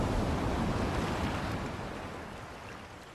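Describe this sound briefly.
Ocean surf: the rush of waves breaking, building to a large swell and falling away.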